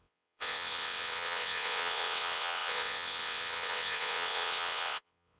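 Porter-Cable corded circular saw cutting through a 2x2 board. It starts and stops abruptly, and its motor note sags slightly as the blade loads in the cut. About halfway through, the note jumps back up and sags again.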